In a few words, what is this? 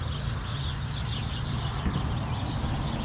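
birds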